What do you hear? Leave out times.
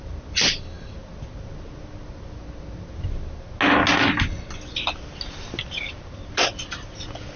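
Handling noise from a cardboard packaging insert and a coiled charging cable being unfolded and pulled apart by hand.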